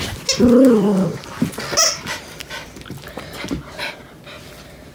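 Dog playing tug of war over a plush toy: a short falling cry about a second in and a sharp yip at about two seconds, with a knock at the start.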